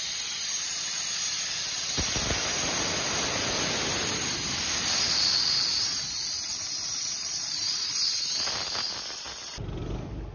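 Compressed air hissing steadily out of a valve on a gas-engine-driven air compressor's tank, cutting off abruptly about nine and a half seconds in. A low rumble follows.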